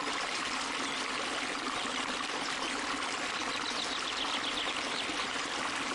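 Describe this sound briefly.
Steady trickling, flowing stream water.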